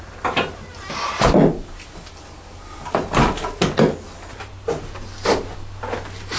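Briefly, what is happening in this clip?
Irregular scraping and rubbing strokes with occasional sharp knocks, from mortar and stone being worked by hand on a dry-stone wall.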